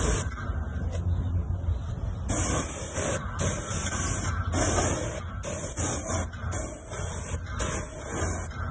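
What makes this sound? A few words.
paint sprayer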